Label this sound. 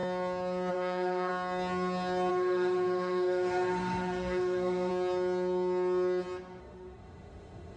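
ship horn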